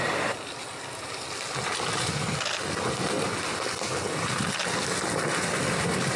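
Land Rover Defender 90 P300 with its 2.0-litre four-cylinder petrol engine, driven slowly down a muddy woodland track, its low engine and tyre rumble growing louder from about two seconds in as it comes closer. A few sharp cracks stand out above it.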